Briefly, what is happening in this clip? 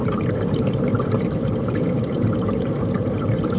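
Steady, even rush of running water, deep in tone, with no breaks or changes.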